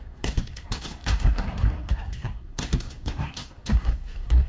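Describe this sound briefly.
Toy poodle's claws clicking and tapping on a hard floor and on the plastic grid of its toilet tray as it moves about.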